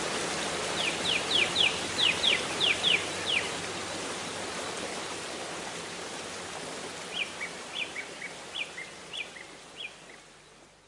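A waterfall rushing steadily, with a bird calling over it: first a quick run of about nine falling notes, then a series of two-note calls, high then lower. The whole sound fades out near the end.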